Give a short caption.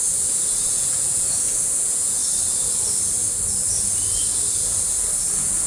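Lowland rainforest insect chorus: a steady high-pitched drone throughout.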